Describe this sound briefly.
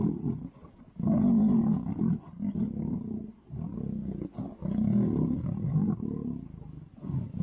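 Male lions fighting.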